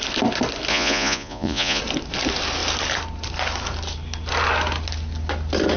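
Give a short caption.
Handling noise as canisters with wooden lids are moved about and set down on a counter.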